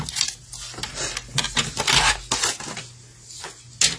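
Sliding-blade paper trimmer cutting the corners off a sheet of patterned paper: a run of short clicks and scrapes as the blade carriage is moved along its rail, a longer cutting swish about two seconds in, and two sharp clicks near the end.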